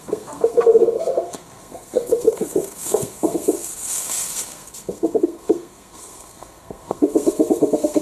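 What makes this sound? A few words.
chicken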